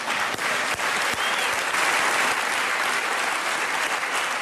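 Studio audience applauding, a dense steady clatter of many hands clapping.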